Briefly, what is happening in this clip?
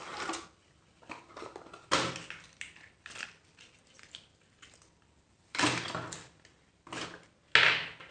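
Small cardboard mystery boxes being opened by hand, with plastic candy wrappers crinkling and small plastic toys clattering as they are handled and set down on a table.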